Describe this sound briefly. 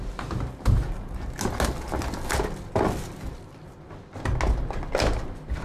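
A cardboard trading-card hobby box and its foil pack being handled on a tabletop: irregular light taps and clicks with soft rustling of packaging.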